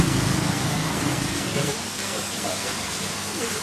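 Steady rush of water from a small fountain, with faint voices in the background.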